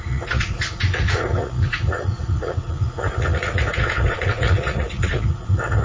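Computer keyboard keys clicking now and then as code is typed, over a steady, evenly pulsing low hum.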